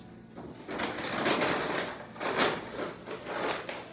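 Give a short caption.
Wooden spring clothespins being worked by hand.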